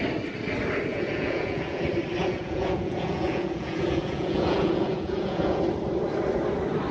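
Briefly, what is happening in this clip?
Engine noise: a steady low drone.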